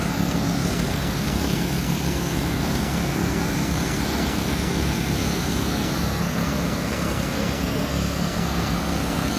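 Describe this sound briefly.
Small engines of walk-behind power trowels (concrete helicopters) running steadily as their blades float a fresh concrete slab. Several machines drone together at an even level.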